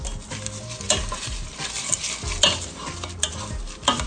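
Wooden spoon stirring riced cauliflower and mixed vegetables frying in oil in a stainless steel pot, over a steady sizzle. The spoon knocks sharply against the pot about five times.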